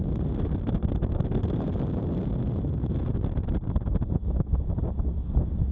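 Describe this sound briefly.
Car driven hard through an autocross course: the engine running under load, buried in heavy wind rushing over the outside-mounted camera's microphone.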